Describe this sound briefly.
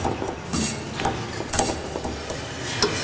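Small balls bouncing on the strings of a grand piano.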